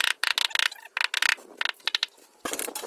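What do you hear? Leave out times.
Large porcelain floor tiles being set.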